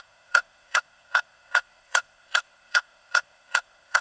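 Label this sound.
metronome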